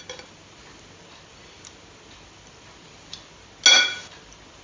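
Metal spoon clinking against a ceramic bowl: one sharp ringing clink about three and a half seconds in, with a couple of faint taps of the spoon before it.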